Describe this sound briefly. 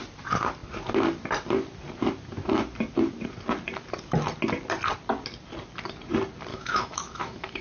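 Close-up crunching bites and chewing of a lump of chalk coated in chocolate paste.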